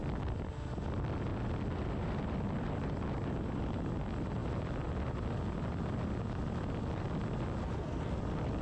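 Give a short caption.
Wind rushing over the microphone on a Volantex Ranger 1600 RC plane in flight, loud and steady, with the plane's electric motor and propeller running beneath it as a faint steady whine.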